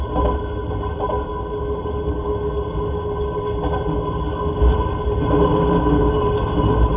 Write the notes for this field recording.
departure, train sounds recorded with contact mic